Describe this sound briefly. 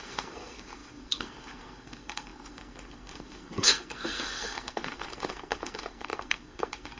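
Fingers prying at the seams of a plastic external hard drive enclosure: scattered clicks, taps and scrapes of the plastic case.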